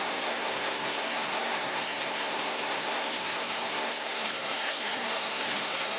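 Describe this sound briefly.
Rice crust production line machinery running.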